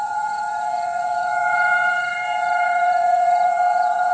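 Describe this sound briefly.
Several distant Federal Signal tornado warning sirens sounding together in a steady alert tone, their loudness swelling and fading over and over.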